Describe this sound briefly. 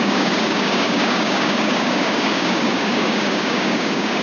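Rough-sea surf breaking against a rocky shore: a steady rush of white water, swelling slightly now and then.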